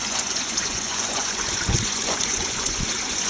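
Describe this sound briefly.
Small snow-melt stream babbling and trickling over gravel, a steady rush of water.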